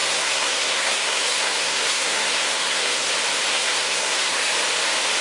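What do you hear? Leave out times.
Waterfall spilling over a rock ledge into a pool: a steady, even rush of falling water.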